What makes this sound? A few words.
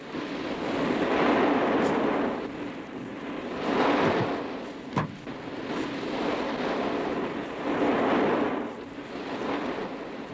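surf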